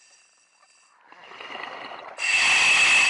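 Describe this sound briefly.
Diver breathing through a diving regulator, heard over the diver's comms.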